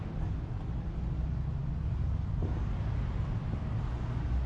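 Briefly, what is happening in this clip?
Steady low rumble of street traffic, with no single vehicle standing out.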